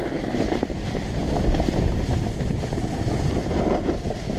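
Wind rushing over the camera microphone while skiing downhill, with skis scraping and chattering on packed snow: a steady, loud rushing noise.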